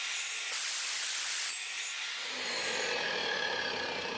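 Wet tile saw running, its blade cutting through a glazed subway tile: a loud, steady, hissing grind that eases a little about three seconds in.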